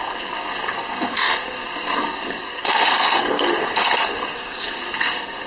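Camera shutters firing in rapid bursts over faint outdoor background: a short burst about one and a half seconds in, a longer run of fast clicks about three seconds in, another burst just after four seconds and a brief one near the end.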